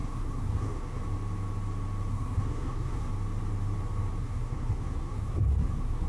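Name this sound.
machine hum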